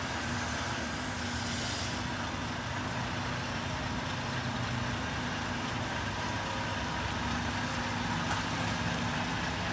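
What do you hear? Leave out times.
Semi-truck's diesel engine running steadily as the tractor-trailer creeps through a tight manoeuvre, slowly growing louder.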